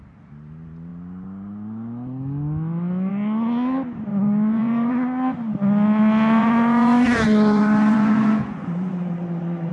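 Yamaha FZ-09's inline three-cylinder engine with a Yoshimura R77 exhaust accelerating hard past, its pitch climbing through two quick upshifts. The note is loudest as it passes, drops in pitch about seven seconds in, then eases off to a lower, quieter steady note as the bike rides away.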